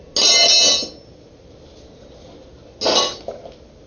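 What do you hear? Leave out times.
Clattering and clinking knocks in three bursts.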